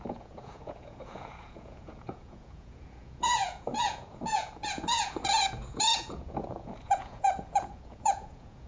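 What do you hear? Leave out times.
Rubber chicken dog toy squeaking as an Irish Terrier chews and squeezes it. The squeaks come in quick runs.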